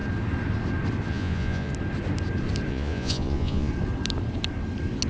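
Intermodal freight train rolling past, a steady low rumble, with a faint steady high tone and scattered sharp clicks over it.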